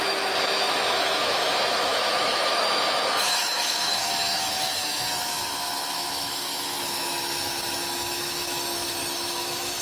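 RIDGID sliding wet tile saw running and cutting a tile in half: a steady motor whine with blade noise that changes about three seconds in, then drops and falls in pitch near the end as the saw winds down.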